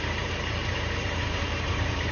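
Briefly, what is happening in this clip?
Band sawmill running and cutting lengthwise through a large teak log: a steady mechanical drone with the hiss of the blade in the wood.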